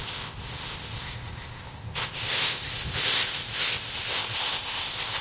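Thin plastic shopping bags crinkling and rustling as they are crumpled by hand and stuffed into a fabric pumpkin. The rustling gets suddenly louder about two seconds in.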